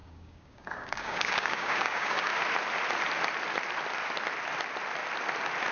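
The last low notes of a string orchestra's final chord fade away, and about a second and a half in an audience starts applauding, steady clapping that continues.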